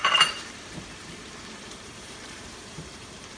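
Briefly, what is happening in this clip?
Tomato sauce with olives and capers sizzling steadily in a stainless steel sauté pan while being stirred with a silicone spatula.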